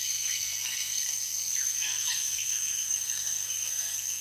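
Tropical forest ambience: a steady high-pitched insect drone with many short, scattered bird calls.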